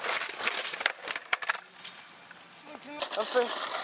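Skateboard clacking sharply several times in the first two seconds as the board hits the ground, with the rough hiss of wheels rolling on pavement. People's voices come in near the end.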